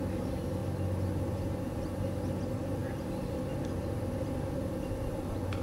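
Steady outdoor background: a low hum and hiss with a few faint high chirps, and a faint click near the end.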